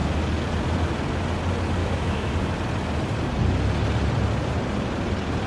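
City street traffic din: a steady low rumble of vehicle engines and tyres.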